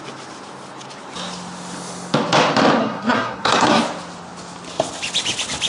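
Damp microfibre cloth rubbing over a motorcycle's fairing panel: a few loud swipes between about two and three and a half seconds in, then quick short rubbing strokes, several a second, near the end.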